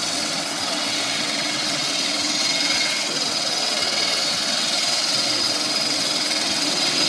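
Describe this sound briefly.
Norwood LumberMate LM29 portable band sawmill running, its engine driving the band blade through a log with a steady hissing cut.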